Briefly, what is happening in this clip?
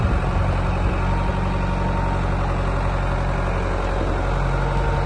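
Ford 6610 tractor's four-cylinder diesel engine running while it moves with a vacuum tanker hitched behind, its engine note shifting up and down a few times. Several short knocks come through the engine sound.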